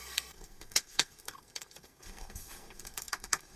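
A few sharp clinks and taps of a cast iron pan and eggs being handled at a camp stove, the loudest near the start and about a second in, with a steady low hiss from about halfway.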